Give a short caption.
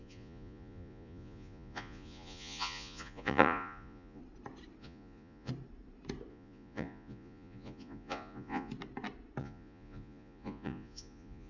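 A person eating close to the microphone: chewing and crunching, with scattered small clicks and taps from chopsticks and plastic takeout containers.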